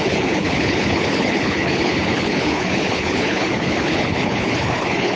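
Vande Bharat Express electric trainset passing, a steady loud noise of its coaches' wheels running on the rails.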